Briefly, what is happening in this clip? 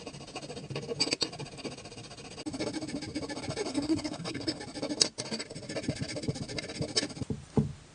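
A few sharp clicks and taps of metal being handled.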